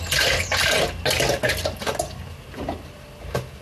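Evaporated milk glugging out of a carton into a blender jar, a quick irregular run of gurgles and splashes for about two seconds that then thins to a few drips.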